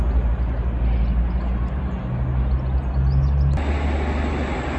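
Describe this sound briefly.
Diesel multiple unit trains with a steady low rumble: first a CrossCountry Voyager diesel unit approaching, with a faint engine hum.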